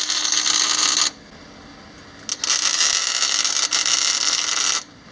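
Electric arc welding crackling in two bursts of about two seconds each, with a short gap between them: tack welds fixing a front bumper beam to the truck's frame.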